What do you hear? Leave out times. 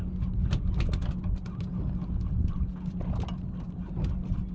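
Boat motor running with a steady low hum, while water slaps and splashes against the hull in irregular knocks.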